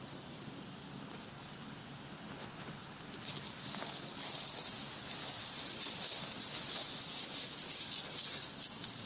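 A steady, high-pitched drone of insects throughout, with rustling and scuffing in the grass from about three seconds in as a Canaan Dog puppy tussles with its leash and rolls on the lawn.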